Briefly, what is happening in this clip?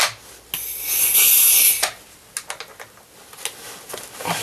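Tools and clamps being handled on a work table: irregular clattering, clicks and knocks.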